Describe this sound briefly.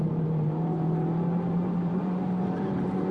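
Audi TT Mk2's 2.0 TFSI turbocharged four-cylinder engine pulling hard on a track lap.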